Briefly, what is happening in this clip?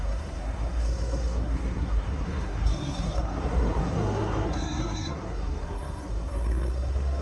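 A 52-inch Casablanca California Zephyr ceiling fan running with four South Seas blades: a steady rush of moving air with a deep rumble underneath.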